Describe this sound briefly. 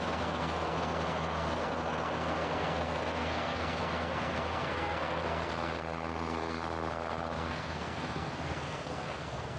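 Mil Mi-17 'Hip' helicopter in flight: a steady low thrum from its main rotor over the drone of its twin turboshaft engines, with a faint high turbine whine.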